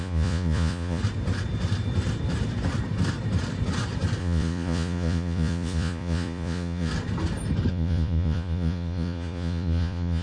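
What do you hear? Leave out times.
Dakshin Express passenger train running on the rails: a steady low rumble with rattling clatter from the wheels and coach.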